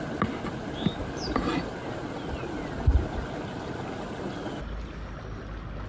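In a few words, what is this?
knife chopping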